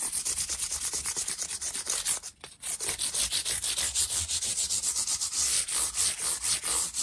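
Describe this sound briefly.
A fret rubber, an abrasive rubber block, scrubbed in fast back-and-forth strokes over the metal frets of a taped-off Squier Stratocaster neck, polishing out the scratch marks left by fret files.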